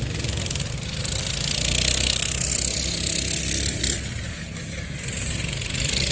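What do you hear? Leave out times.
Small minibike engines running as several box stock minibikes race around a dirt track.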